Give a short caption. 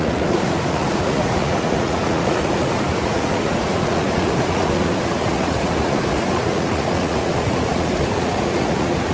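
River rapids: white water rushing over rock ledges in a steady, unbroken rush.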